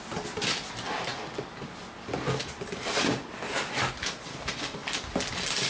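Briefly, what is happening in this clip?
Cardboard shipping box being opened and unpacked by hand: irregular rustling, scraping and knocks of cardboard flaps, packing material and the inner box being handled and lifted out.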